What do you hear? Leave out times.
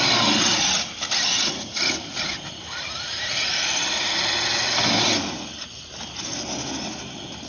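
Radio-controlled monster truck's electric motor whining, its pitch rising and falling as the truck speeds up and slows, with tyres rubbing on concrete.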